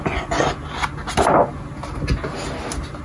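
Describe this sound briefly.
Pages of an oversized hardcover comic book being turned by hand: paper rustling and sliding, with scattered light taps and clicks as the book is handled.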